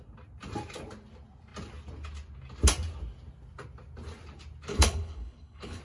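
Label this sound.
dirt bike kickstart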